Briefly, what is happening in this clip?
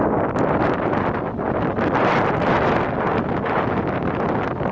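Strong wind buffeting the microphone: a dense, steady rumble that rises and falls slightly with the gusts.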